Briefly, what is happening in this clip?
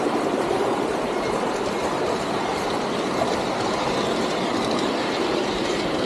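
Garden-railway model train rolling along its track, heard from on board one of its cars: a steady running noise of wheels on rails.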